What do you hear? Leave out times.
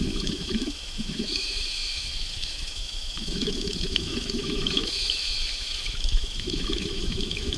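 Scuba diver breathing through a regulator underwater: a short hiss on each inhale.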